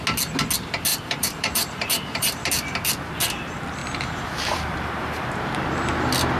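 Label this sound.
ratchet wrench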